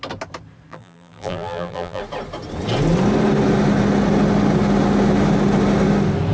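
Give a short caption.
A few clicks.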